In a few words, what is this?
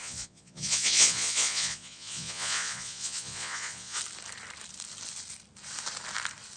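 soap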